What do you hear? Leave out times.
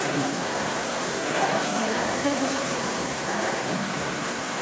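Ceiling-mounted rain shower pouring water in a tiled shower room: a steady rushing hiss.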